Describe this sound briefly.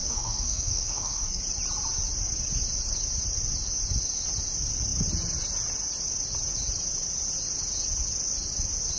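Steady shrill insect chorus, cicadas or crickets, with two high pitches that run without a break.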